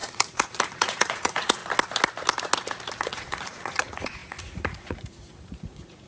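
A few people clapping by hand: quick, fairly even claps begin just under half a second in, then thin out and fade over several seconds.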